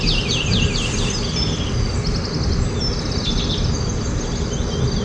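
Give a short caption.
Forest ambience: several songbirds singing in quick runs of chirps, one after another, over a steady high whine and a low rumble.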